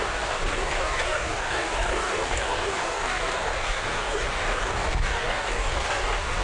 Soundscapes > Nature
FX River 01
Recorded at Jacobsburg State Park in PA.
babbling, brook, creek, flowing, river, stream, water